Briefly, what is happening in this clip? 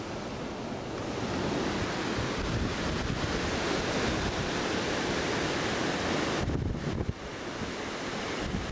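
Hurricane wind and rain as a steady, loud roar, with wind buffeting the microphone.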